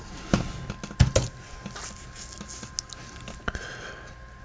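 A few faint, scattered clicks of computer keyboard keys being pressed, over a faint steady high-pitched tone.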